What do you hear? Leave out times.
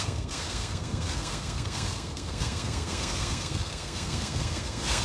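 Hurricane-force wind with driving rain: a steady low rumble of wind buffeting the microphone, with hissing gusts surging several times.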